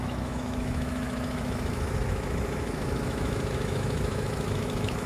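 2011 Kia Morning engine idling steadily, heard close from the open engine bay; it runs very smoothly and quietly.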